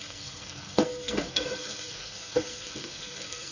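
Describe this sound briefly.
Chopped onion, green chillies and curry leaves sizzling faintly in hot oil in an aluminium pot.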